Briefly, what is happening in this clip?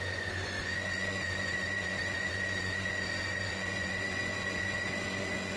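BMW K1600GTL's inline-six engine held at raised revs by hand on the throttle while on its stand, warming toward operating temperature.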